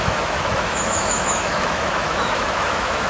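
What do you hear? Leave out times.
River water running over rocks, a steady rush. Short, high bird chirps come through a few times.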